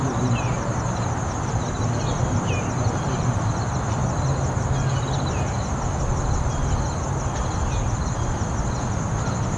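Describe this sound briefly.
Insects trilling steadily in a continuous, high-pitched, fast-pulsing buzz over a light outdoor noise haze.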